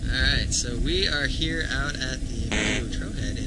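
A person talking, half-buried under a heavy, steady rumble of wind buffeting the microphone.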